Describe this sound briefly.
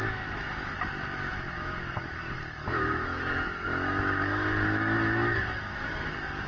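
Dirt bike engine revving under throttle as the bike is ridden along the trail.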